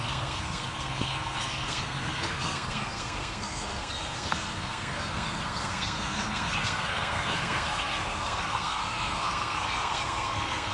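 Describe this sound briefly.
Many birds chirping.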